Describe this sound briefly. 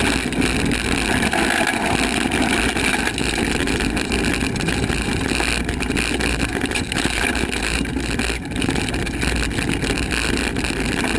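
Wind buffeting an action camera's microphone over the rumble of a hardtail mountain bike's tyres rolling fast on dirt singletrack: a loud, steady rush with small knocks from the rough ground.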